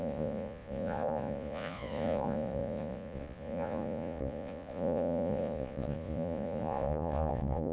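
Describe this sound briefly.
Underwater ambience picked up by a camera below the surface: a steady low hum over a muffled wash of water.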